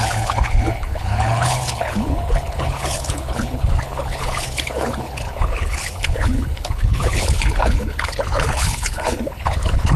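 A small wooden boat being paddled: paddle strokes splashing and dripping in the water, with irregular knocks of the paddle and gear against the hull.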